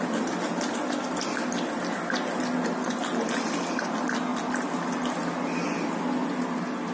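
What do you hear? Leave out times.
A cat lapping water from a drinking glass: soft, irregular wet ticks over a steady hiss.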